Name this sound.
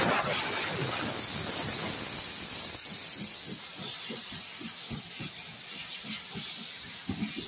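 steam train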